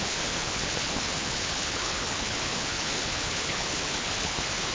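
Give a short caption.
Steady, unbroken static hiss with nothing else in it: the audio track of a helmet camera whose sound recording failed.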